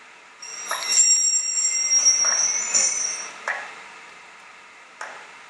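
High-pitched ringing tones, several at once, starting about half a second in and lasting about three seconds, with a handful of sharp knocks, the last one near the end.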